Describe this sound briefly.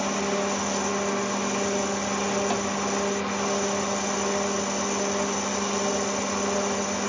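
Metal lathe starting up and running at steady speed, its spindle and motor giving a constant hum, while an aluminium piston spins in the chuck to be polished by hand.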